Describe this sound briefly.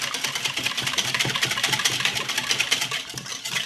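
Wire balloon whisk beating eggs and milk in a stainless steel bowl: a fast, steady run of metallic clicks as the wires strike the bowl.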